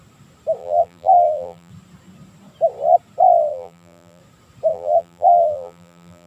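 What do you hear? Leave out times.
Spotted dove (tekukur) cooing over and over.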